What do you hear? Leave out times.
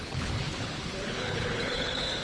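A basketball bouncing faintly on a hardwood gym floor, a few separate bounces.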